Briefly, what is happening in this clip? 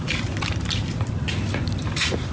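Several kittens chewing and tearing at a cooked chicken carcass: irregular wet crunching and clicking bites.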